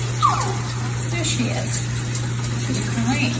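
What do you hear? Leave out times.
Steady low hum and running water from an aquarium's circulation equipment, with faint voices now and then in the background.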